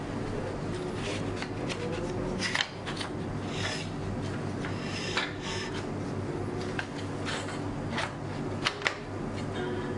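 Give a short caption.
Thin notched wooden kumiko strips being fitted together by hand into a lattice grid: scattered light clicks and taps of wood on wood as the half-lap joints are pressed home, with faint rubbing, over a steady low hum.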